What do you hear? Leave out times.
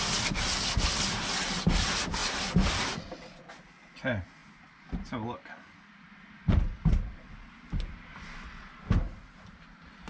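Aluminum Jeep 3.7L cylinder head being hand-lapped face down across 220-grit adhesive sandpaper on a flat bench, resurfacing its gasket face.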